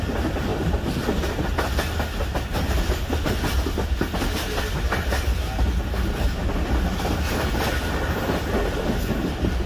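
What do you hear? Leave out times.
Passenger train running at speed, heard from on board: a steady heavy rumble of the coaches with wheels clattering and clacking over the rail joints.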